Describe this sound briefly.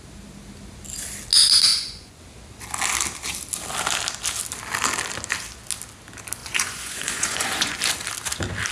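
Slime full of beads, sprinkles and glitter being kneaded and stretched by hand in a glass dish.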